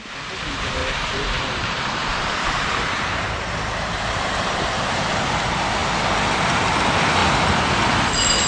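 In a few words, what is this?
surf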